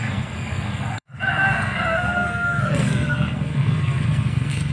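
A rooster crowing once, starting just after a brief dropout about a second in: a single long call that falls in pitch at its end, over a steady low hum.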